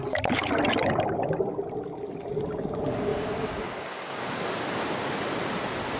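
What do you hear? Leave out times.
Underwater bubbling from scuba divers' regulators: irregular bursts of exhaled bubbles.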